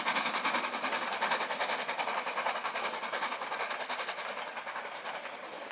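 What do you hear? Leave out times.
Narrow-gauge steam locomotive of the Brocken railway passing with its coaches, working uphill: a rapid chuffing and clatter that slowly fades as the train moves away.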